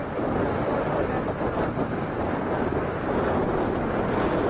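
Wind rushing over the camera microphone on a moving motorcycle, a steady loud noise with road and engine sound mixed in.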